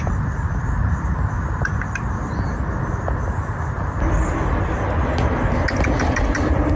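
Scattered small crackles and clicks of a cat nosing about in dry leaves and grass, bunching together in the last few seconds, over a low rumble.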